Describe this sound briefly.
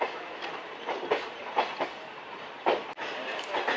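Indian Railways express coach running on track, heard from the open coach doorway: a steady rolling rumble broken by many sharp, irregular clacks as the wheels cross rail joints and the points of a station yard.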